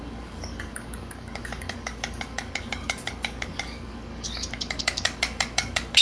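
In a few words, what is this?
parakeet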